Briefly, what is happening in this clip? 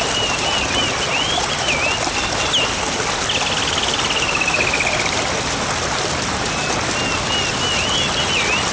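Steady rush of flowing water, like a waterfall.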